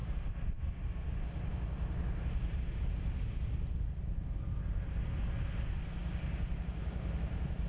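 A train rolling past: a BNSF ES44C4 diesel locomotive and the geometry cars behind it, with a steady rumble and the hiss of wheels on rail that grows a little louder about halfway through. Heavy wind buffets the microphone throughout, making a loud low rumble.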